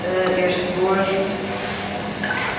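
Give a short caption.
Steady low hum of an electric potter's wheel running, under indistinct speech.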